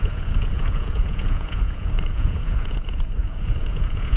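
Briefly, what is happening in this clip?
Wind buffeting the microphone of a camera carried along on a mountain bike: a steady, heavy low rumble that flutters constantly.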